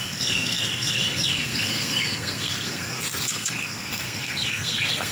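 Small birds chirping: a busy string of short, high chirps and calls, faint and steady throughout. Two sharp clicks come about three and a half seconds in.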